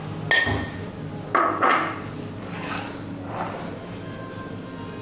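Kitchen dishes clinking: three sharp clinks of glass or ceramic with a brief ring in the first two seconds, then a soft rustle of flour poured from a glass into a ceramic mixing bowl.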